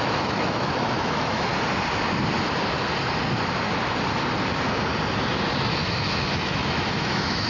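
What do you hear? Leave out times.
Jet noise from a Boeing 737-800's twin CFM56-7B turbofan engines at takeoff power as the airliner climbs away: a steady, loud rush with a faint high whine above it.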